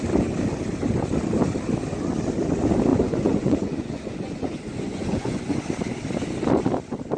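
Wind buffeting the microphone in gusts over the wash of breaking surf.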